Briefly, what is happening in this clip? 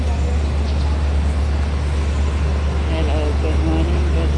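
Steady street traffic noise with a constant low rumble, with no single event standing out.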